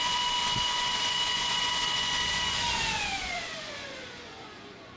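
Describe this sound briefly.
AVC DBPF1238B8G server fan in a DIY table fan spinning up.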